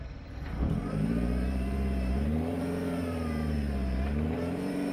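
Off-road buggy's engine revving up sharply about a second in, then its pitch rising and falling several times under load as the stuck buggy strains in a muddy rut.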